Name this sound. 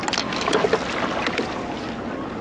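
kayak on water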